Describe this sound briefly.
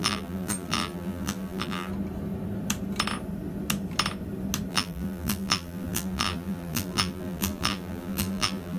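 Hand hammer striking red-hot steel tong jaws on an anvil.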